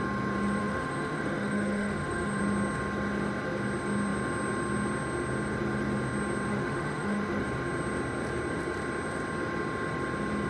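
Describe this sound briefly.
Steady running noise of an HDPE pipe extrusion and coiling line, with several high steady whines over a lower machine hum.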